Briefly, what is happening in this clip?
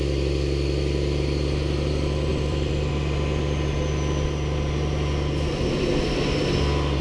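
Heavy snowplow truck's diesel engine running at a steady speed while driving, a constant low drone.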